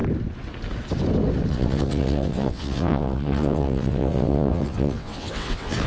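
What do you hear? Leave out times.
Mountain bike riding fast down a bumpy dirt trail: wind rushing over the microphone, with tyres rolling over dirt and the bike knocking and rattling over bumps.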